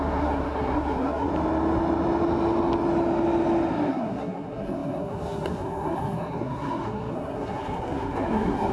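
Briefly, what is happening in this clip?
Automated side-loader garbage truck's engine revving up and dropping back several times.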